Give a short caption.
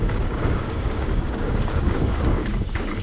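Wind rushing over a chest-mounted GoPro's microphone on a fast mountain-bike descent, with a steady roar of tyres on trail and scattered rattles and knocks from the bike over rough ground.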